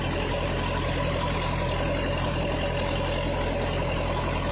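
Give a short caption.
A heavy engine running steadily at an even speed, a constant drone with a steady tone and no change in pitch or level.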